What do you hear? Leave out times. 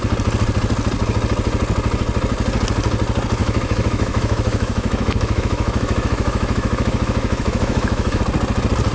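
Off-road vehicle engine running steadily at low, light-load revs on a downhill trail.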